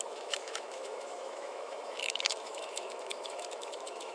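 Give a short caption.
Motor oil being poured from a plastic quart bottle through a flexible plastic spout into an engine's oil filler neck.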